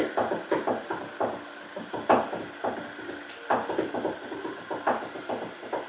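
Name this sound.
clicking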